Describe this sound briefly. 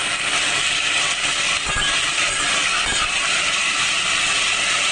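Beef pieces hit hot oil with garlic in a stainless steel pot and sizzle loudly as they fry, stirred with a metal slotted spatula.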